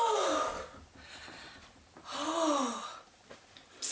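A woman's two breathy vocal gasps, about two seconds apart, each rising and then falling in pitch.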